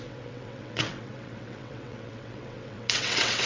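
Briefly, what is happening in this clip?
A stick (arc) welder striking and holding an arc on a steel beam-to-post joint: scattered sharp taps and clicks.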